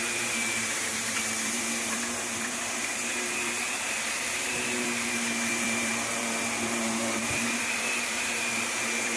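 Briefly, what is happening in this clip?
Upright vacuum cleaner running on carpet, its motor giving a steady high whine over a lower hum.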